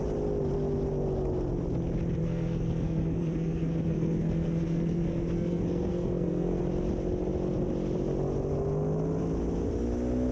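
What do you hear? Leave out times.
Aprilia Tuono motorcycle engine running hard at steady high revs, heard from an onboard camera.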